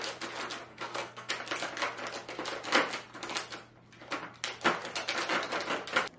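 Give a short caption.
Small dog working a plastic puzzle feeder, its plastic pieces and tray rattling and clacking quickly and irregularly as it digs at them for treats.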